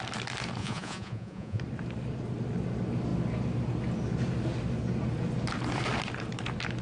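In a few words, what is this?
rustling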